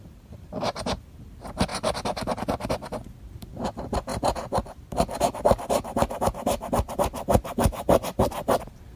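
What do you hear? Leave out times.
A coin scratching the coating off a paper scratch-off lottery ticket in quick back-and-forth strokes. It comes in several bursts with short pauses.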